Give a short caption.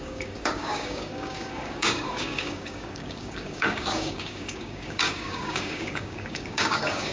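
Metal spatula knocking and scraping against a steel wok while stirring thick chili paste (sambal tumis).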